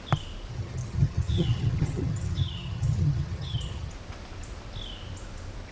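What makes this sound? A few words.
bird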